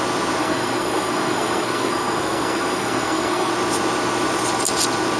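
Steady room tone: a low hiss and faint electrical hum, with two or three faint small clicks about three and a half and four and a half seconds in.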